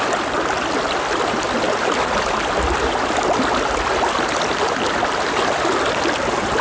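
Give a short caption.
Water of the Spree river rushing steadily, an even unbroken sound.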